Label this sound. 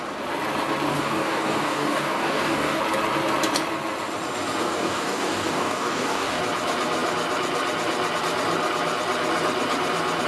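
lathe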